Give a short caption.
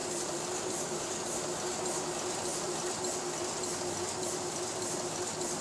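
Heidelberg GTO 46 single-colour sheet-fed offset press running at speed: a steady mechanical clatter and hum.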